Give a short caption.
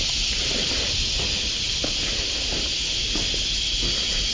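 Cicadas droning as a steady high-pitched hiss, with faint footsteps on stone paving underneath.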